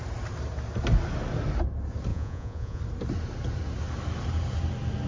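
Power panoramic sunroof of a 2023 Chevrolet Blazer running its electric motor as the roof panel slides, with a steady low whir. A single knock comes about a second in.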